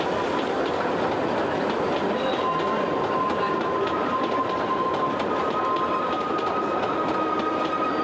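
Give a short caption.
Kurobe Gorge Railway trolley train running, heard from aboard: a continuous rumble and clatter of wheels over the rails. A steady high whine sits above it and creeps slightly up in pitch.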